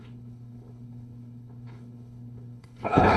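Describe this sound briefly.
A steady low electrical hum.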